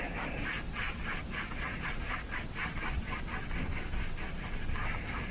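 Small paintbrush scrubbing acrylic paint onto black hardboard in quick repeated short strokes, about three or four a second, a faint dry scratching.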